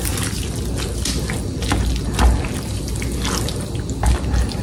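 Spatula mixing baked pasta, chicken and broccoli in a creamy sauce in a baking dish: faint wet squishing with scattered light clicks and taps of the spatula against the dish, and a couple of soft thumps.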